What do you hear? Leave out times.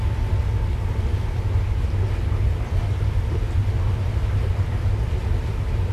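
Steady low rumble of the MV Sea Venture under way at slow speed, with a faint steady hum from its machinery.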